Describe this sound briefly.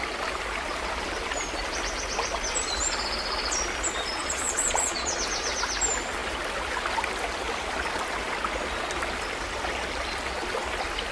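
Steady rush of flowing water, like a stream.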